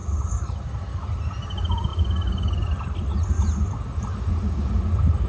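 Insects buzzing in short high bursts, once near the start and again about three seconds in, and a bird's short trill about one and a half seconds in, over a steady low rumble that slowly grows louder.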